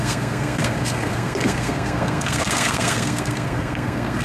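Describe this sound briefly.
Hooked skipjack herring splashing at the water's surface as it jumps and shakes on the line, in several bursts, over a steady low hum.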